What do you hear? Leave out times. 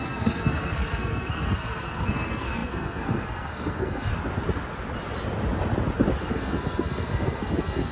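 Freight cars of a mixed manifest train rolling past, wheels rumbling and clacking over the rails.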